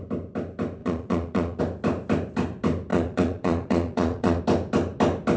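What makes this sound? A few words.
hammer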